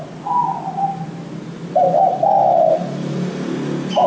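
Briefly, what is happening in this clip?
Spotted dove (derkuku) cooing.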